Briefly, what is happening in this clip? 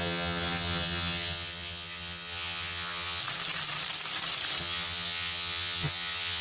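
Ginger-garlic paste and light-brown onions frying in hot oil in an aluminium kadai, stirred with a wooden spatula.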